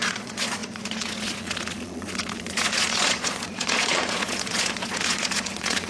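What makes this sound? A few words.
plastic bag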